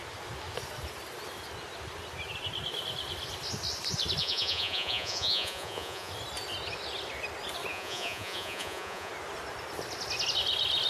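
Songbirds singing in the trees: short trills of quickly repeated high notes about two seconds in, about four seconds in, and again near the end, over a steady outdoor background hiss.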